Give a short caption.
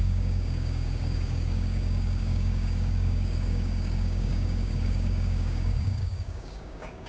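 Toyota AE86's 4A-G four-cylinder engine running.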